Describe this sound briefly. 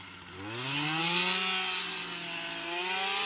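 Stihl petrol grass trimmer cutting tall grass.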